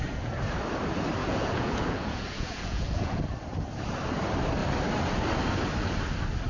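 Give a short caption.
Sea waves washing onto a sandy beach, the surf hiss swelling and fading, with wind buffeting the microphone.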